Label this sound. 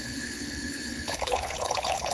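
faucet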